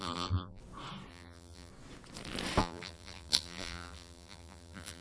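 Coffee being sipped close to the microphones: a few short sips and swallows, with a couple of sharp clicks of mouth or cup.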